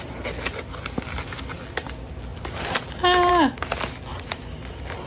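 Rustling and crinkling of a gift bag and wrapped fiber being handled, with scattered light clicks. About three seconds in, a short pitched hum or squeak is heard, held and then falling in pitch.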